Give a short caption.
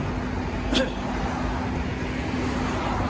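City street traffic at a junction, with a steady rumble of cars.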